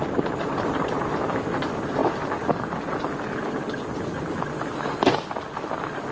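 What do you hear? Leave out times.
Fat 26 x 4.8 inch e-bike tyres rolling fast down a dirt and gravel trail, with wind buffeting the microphone and small rattles over the bumps.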